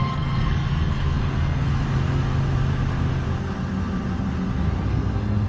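Motorcycle engine running steadily at cruising speed, with a rush of wind and road noise.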